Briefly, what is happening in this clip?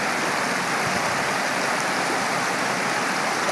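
Steady rush of water flowing over the rocks of a shallow creek.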